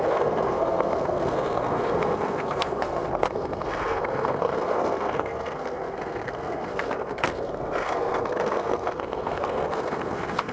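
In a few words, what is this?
skateboard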